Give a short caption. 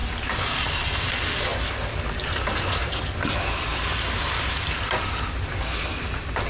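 Red wine sizzling and bubbling in a hot pot of tomato sauce just after being poured in, with a few light clicks against the pot.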